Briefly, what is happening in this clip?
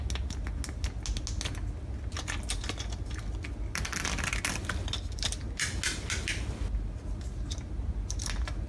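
Plastic fidget cube worked by fingers: scattered small clicks from its buttons and switches, with a few runs of rapid fine clicking or rubbing as its dials and gears are rolled.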